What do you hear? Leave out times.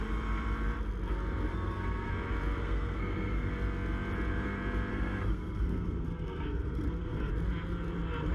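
Classic Mini Cooper S race car's four-cylinder engine running hard under racing load, heard from inside the cabin.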